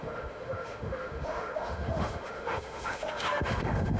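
Dogs panting and scuffling about at close range while playing, getting louder near the end.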